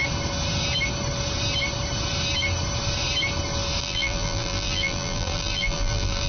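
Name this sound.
bird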